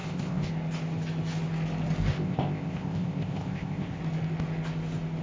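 Microwave oven switching on and running with a steady low hum, an LED light bulb inside it. A few faint clicks sound over the hum, with a sharper one near the end.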